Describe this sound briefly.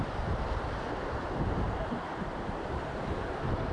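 Small sea waves breaking and washing up a sandy beach in a steady surf, with wind buffeting the microphone.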